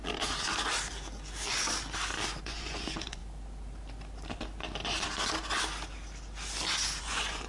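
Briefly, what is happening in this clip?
Cardboard and paper album packaging being handled and opened.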